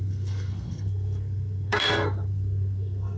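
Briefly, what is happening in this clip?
Kitchenware being handled and set down: a string of separate clinks and knocks of dishes and cutlery.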